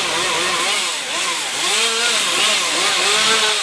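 Husqvarna chainsaw cutting tree limbs, its engine revving up and down over and over.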